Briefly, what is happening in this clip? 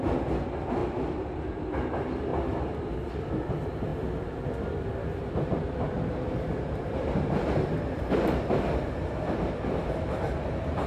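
Yokohama Blue Line 3000A subway car running on its Mitsubishi GTO-VVVF drive, heard from inside the car. The inverter and traction motors whine with several tones rising in pitch as the train gathers speed.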